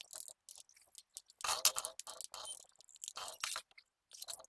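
A hand swishing and splashing soapy detergent water in a metal basin, in irregular sloshes, the biggest about two seconds in and again around three and a half seconds in.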